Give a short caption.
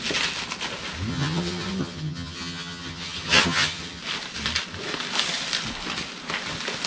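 Plastic bubble wrap crinkling and rustling in irregular bursts as it is pulled open and pushed aside.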